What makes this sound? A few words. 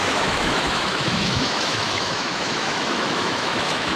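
river rapid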